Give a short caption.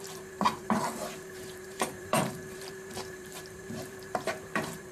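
A wooden spoon stirring diced chicken and onion in a nonstick frying pan.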